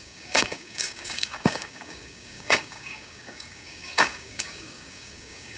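Machete chopping through a whole fish onto a wooden stump chopping block: four sharp chops about a second apart, with a few lighter knocks between them.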